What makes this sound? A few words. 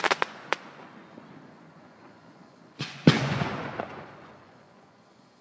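fireworks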